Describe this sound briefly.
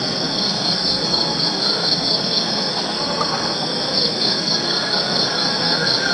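Insect chorus: a steady high-pitched drone.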